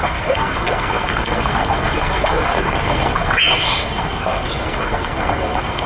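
Stream ambience: water trickling, with a few brief bird chirps scattered through it. The loudest, a quick rising chirp, comes a little past halfway.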